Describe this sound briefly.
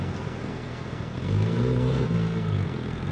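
Porsche 911 GT3's naturally aspirated flat-six being free-revved while standing.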